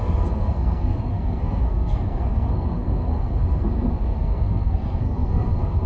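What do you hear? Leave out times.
Tram running along the rails, a heavy low rumble of wheels and running gear.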